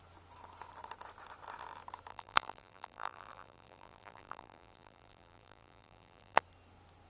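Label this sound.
camera handling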